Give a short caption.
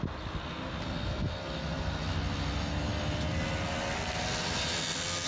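A car passes with tyre noise, while wind buffets the microphone.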